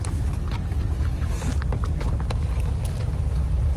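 Steady low rumble of a car heard from inside the cabin, with scattered light clicks and taps; the rumble cuts off abruptly just before the end.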